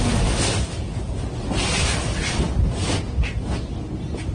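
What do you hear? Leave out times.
Shuffling and rustling movement noises with scattered light clicks and knocks, as someone walks slowly with a walker.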